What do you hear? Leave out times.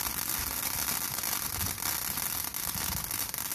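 Ground spinner firework (an 'eyeball' spinner) burning, giving a steady hiss thick with crackles.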